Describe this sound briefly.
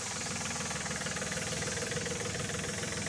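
An off-road vehicle's engine running steadily.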